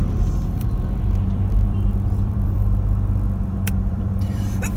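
Car cabin noise while driving at road speed: a steady low rumble of tyres and engine with a steady low hum.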